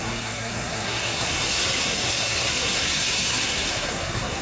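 Vehicle engines idling while an electric winch (a Smittybilt 10,000 lb) hauls a stuck Toyota LandCruiser backwards out of a muddy water hole. A higher whine comes in about a second in and fades out around three and a half seconds in.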